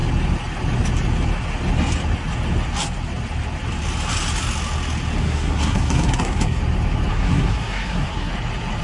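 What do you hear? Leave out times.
Dump truck's diesel engine running under load, heard from inside the cab as it pulls a loaded trailer.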